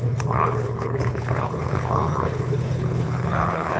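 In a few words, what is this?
truck engine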